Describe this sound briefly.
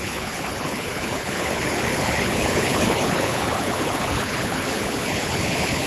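Small waves breaking and washing up a sandy beach.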